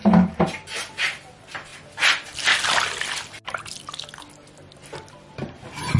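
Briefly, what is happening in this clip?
Water poured from a plastic jug over tomatoes in a plastic bowl, splashing and sloshing in several bursts as the tomatoes are rubbed clean by hand, with a few knocks.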